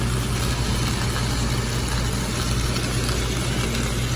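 Steak frying in butter in a stainless steel pan, a steady sizzling hiss over a constant low hum.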